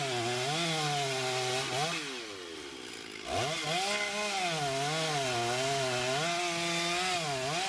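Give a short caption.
Two-stroke petrol chainsaw cutting a felling cut into the base of a tree trunk at high revs, its pitch wavering as the chain bites into the wood.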